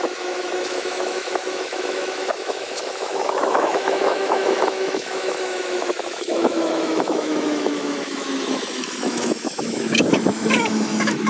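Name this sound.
hair clippers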